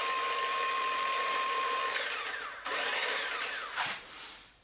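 Makita hypoid circular saw's universal motor running on about 24 volts DC from batteries, with a steady whine. Its trigger is released about two seconds in and the saw winds down, then it is pulsed on and off again, spinning up and coasting down, and started once more near the end.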